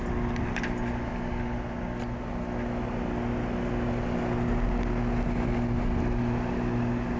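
Lennox Elite Series HP26 heat pump outdoor unit running, its Copeland scroll compressor and condenser fan making a steady hum over a constant whoosh of moving air.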